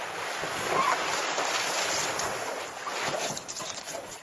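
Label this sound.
sailboat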